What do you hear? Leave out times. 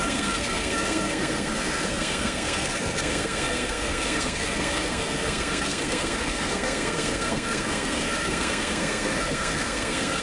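Empty coal cars of a freight train rolling steadily past, a continuous rumble and clatter of steel wheels on rail with a thin, steady high-pitched tone running through it.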